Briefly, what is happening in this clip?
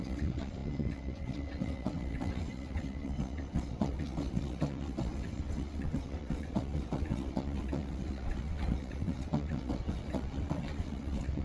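Thameslink Class 700 electric multiple unit running past.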